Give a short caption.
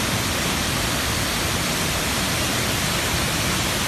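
Steady, even rush of water from the large multi-tiered Bản Giốc Waterfall, its many cascades pouring into the pool below.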